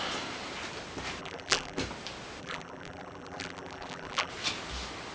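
Playing cards being handled and set down on a plastic-covered table: a few light, short clicks and taps over a steady background hiss.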